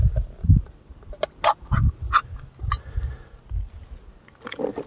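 Ring-pull lid of a metal tin can being peeled open: a few faint, sharp clicks of the lid tearing through the middle, with low bumps from the can being handled.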